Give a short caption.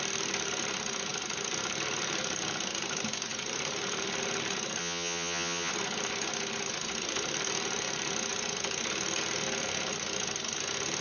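Small model steam engine with a double-acting oscillating cylinder running steadily and fast: a constant hiss of steam with the mechanical running of the cylinder and the 30-to-1 worm drive turning the gear wheel. The builder wonders whether the worm is slightly binding on the wheel.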